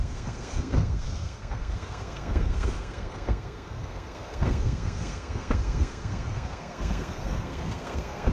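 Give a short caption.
Rushing whitewater of a river in spring flood, with wind buffeting the microphone in a gusty low rumble.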